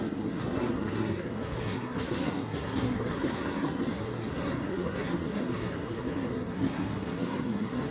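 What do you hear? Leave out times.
Cars of a mixed manifest freight train rolling past close by: a steady, loud rumble of steel wheels on rail, with scattered clicks and clanks from the wheels and couplers.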